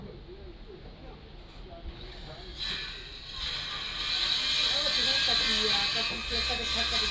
芹壁村, Beigan Township - Renovated house
Renovated house, Old house, Sound of the waves